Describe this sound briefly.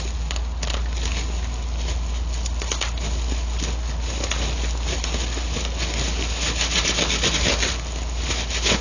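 Bubble wrap twisted and squeezed by hand: the plastic crinkles.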